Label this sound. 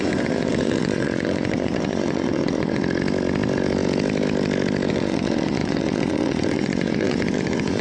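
chainsaw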